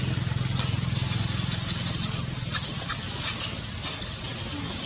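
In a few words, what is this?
engine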